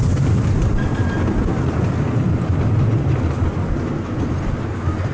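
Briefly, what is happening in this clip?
Miniature train rolling along its track, heard from a passenger car: a steady low rumble of wheels on rail with a few sharp clicks over the joints.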